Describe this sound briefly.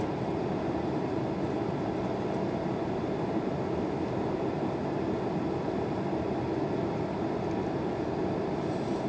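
Steady cabin noise inside an airliner in flight: the jet engines and the rush of air past the fuselage, an even hum that holds level throughout the descent.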